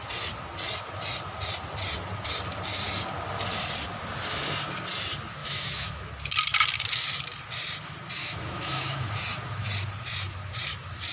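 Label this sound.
spray paint can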